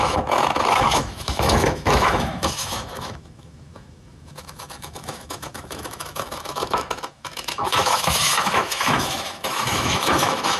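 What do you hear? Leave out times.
Scissors cutting a paper template.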